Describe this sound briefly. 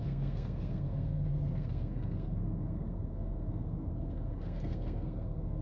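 Steady low hum and hiss inside a parked SUV's cabin with the engine idling.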